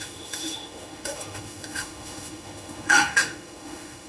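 Stainless steel plate and bowl handled while chopped fenugreek leaves are tipped into flour, with faint light taps. About three seconds in, the metal clanks twice in quick succession, ringing briefly, as the steel plate is knocked or set down.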